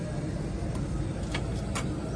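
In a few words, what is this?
spatula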